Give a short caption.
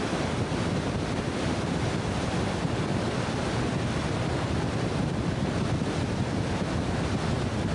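Steady rush of wind buffeting the microphone on the deck of a moving ship, mixed with the wash of water along the hull.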